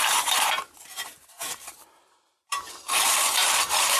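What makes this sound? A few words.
recoil starter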